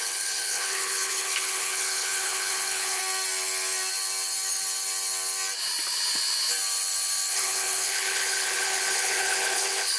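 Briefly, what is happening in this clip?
Milling machine spindle running an end mill that cuts along the side face of a small vise's fixed jaw, truing it square to the top: a steady whine with cutting hiss that shifts slightly in pitch now and then.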